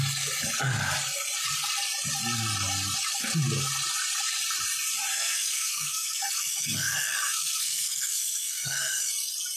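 Water running steadily from a tap into a sink, with a man's short low vocal sounds now and then.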